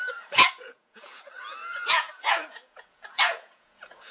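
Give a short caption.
Small white dog barking: a string of short, sharp barks.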